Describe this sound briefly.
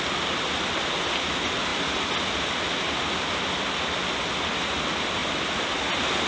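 Waterfall cascading over rock.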